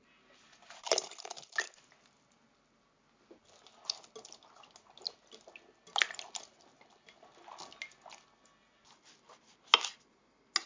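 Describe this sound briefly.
Strawberries being washed by hand in a glass bowl of water: short bursts of splashing and dripping, with a few sharp knocks.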